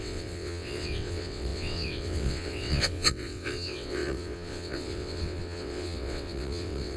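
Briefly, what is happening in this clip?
Bicycle rolling along a paved street: steady tyre and wind rumble, with a few sharp clicks and rattles from the bike over bumps.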